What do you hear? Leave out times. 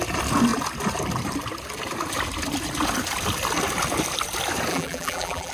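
Water splashing and trickling around a mesh hoop bait net as it is drawn along the surface and lifted, water streaming off the mesh.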